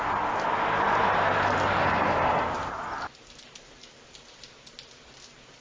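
Heavy rain with a car driving through it, a steady low engine and tyre hum under the downpour. About three seconds in it cuts off suddenly to faint rain patter with scattered drip ticks.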